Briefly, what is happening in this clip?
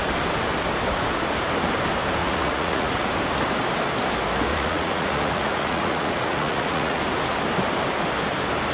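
River rapids rushing over rocks, a steady, unbroken roar of water.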